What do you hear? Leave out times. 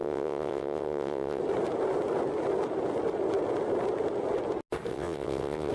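Road noise from a car driving: a steady, even rumble of tyres and engine.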